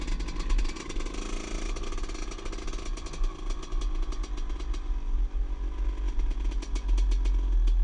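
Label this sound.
two-stroke engine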